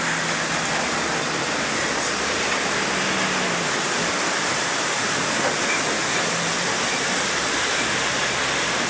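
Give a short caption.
Water jets of an automated truck wheel-and-chassis washer spraying hard against a slowly passing truck's wheels and underside.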